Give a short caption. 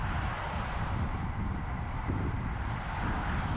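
Steady wind buffeting on a GoPro microphone while cycling along a road, a constant low rumble and rush.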